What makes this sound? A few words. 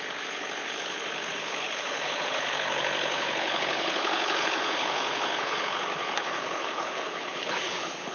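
pickup truck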